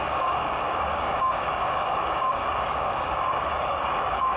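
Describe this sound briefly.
RWM time signal station heard on a Sangean ATS-909X2 shortwave receiver in upper sideband.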